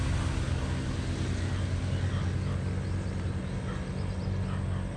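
A steady, low engine drone with an outdoor background hiss.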